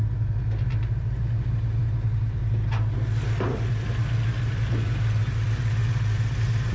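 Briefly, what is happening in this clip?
A 360 V8 with long-tube headers idling steadily in a 1983 Dodge Ramcharger.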